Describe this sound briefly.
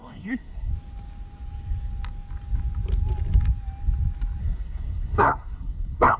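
A small terrier barking, about ten short sharp barks singly and in pairs.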